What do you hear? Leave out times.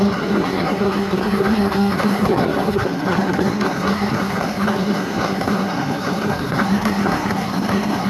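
Small benchtop metal lathe running steadily with a motor hum, spinning a rotary grater drum in its chuck while a carrot is pressed onto the cutting blades and grated with a continuous rasp.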